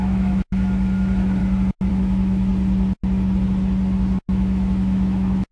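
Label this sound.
hum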